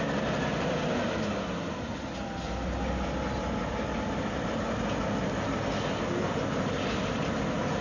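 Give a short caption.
Diesel-hydraulic engine of a red class 346 (ex-DR V 60) shunting locomotive running as it moves a rake of coaches slowly along the track, with the rumble of wheels on rails.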